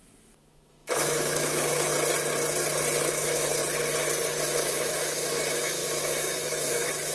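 Electric drill motor with a chuck and bit running steadily while it bores into a hand-held turned wooden piece, throwing out chips. It comes in abruptly after about a second and drops to a quieter, different steady hum near the end.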